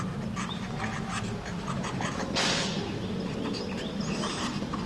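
Marker pen writing on notebook paper: faint, scratchy strokes, with one louder, brief noise about two and a half seconds in.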